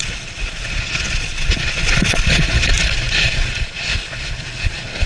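Mountain bike riding over a dirt trail covered in dry leaves: tyres rolling through the leaves, with knocks and rattles from the bike over bumps. The knocks are loudest about two to three and a half seconds in, as the bike drops through a dip.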